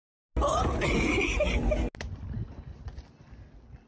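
A woman's loud voice for about a second and a half, cut off sharply, followed by faint background noise.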